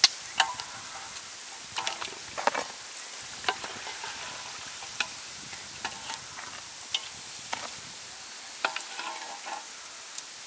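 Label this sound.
deep frying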